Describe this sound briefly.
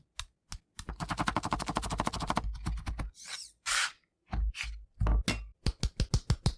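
Close-up cooking sounds: first a quick rattle of seasoning shaken from a bottle over raw chicken in a glass bowl.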